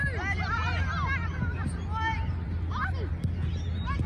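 Scattered shouts and calls from young players and sideline spectators at a junior football match, with sharp thuds of the football being kicked, the loudest about three and a half seconds in.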